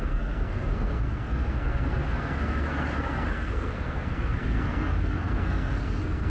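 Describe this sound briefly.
Steady road traffic on a busy multi-lane street: cars and buses driving past in a continuous low rumble.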